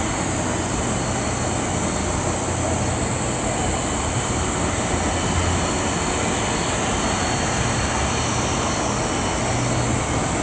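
Boeing 767-300 jet engines running steadily at low thrust as the airliner taxis and turns around on the runway after landing.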